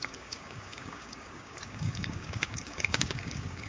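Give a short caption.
A kitten chewing and licking at a chocobar ice-cream stick.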